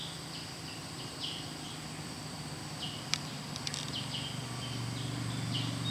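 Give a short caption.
Outdoor ambience: a steady high-pitched insect drone.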